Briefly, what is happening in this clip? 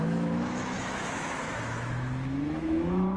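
A high-performance sports car engine accelerating hard.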